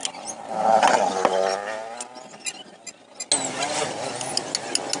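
Hardwood board being handled and set against wood, giving two sharp knocks close together about a second in and a few lighter taps near the end.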